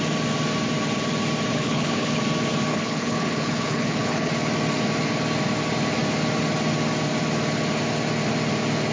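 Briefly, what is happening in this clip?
Light single-engine propeller airplane's piston engine droning steadily, heard from inside the cockpit.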